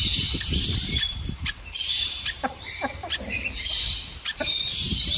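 Small parrot's beak clicking and picking at an eggshell in short, irregular taps as it opens the shell for a chick that is struggling to hatch. Bird chirps come and go behind it.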